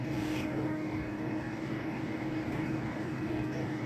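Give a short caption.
Circular sawmill running steadily while its blade saws a thick board, the engine holding one steady pitch under the cutting noise.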